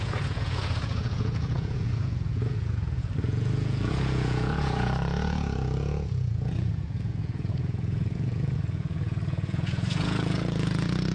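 Small motorcycle engines running and revving as the bikes ride through a shallow rocky stream crossing, over a steady low engine drone. The engine pitch rises and falls about halfway through as a bike passes.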